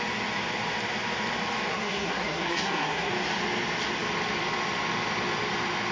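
Steady machinery hum with several constant tones over a faint hiss, unchanging throughout.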